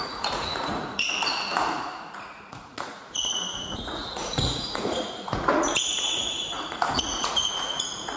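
Table tennis ball clicking off bats and the table during rallies, many short sharp pings in quick, irregular succession.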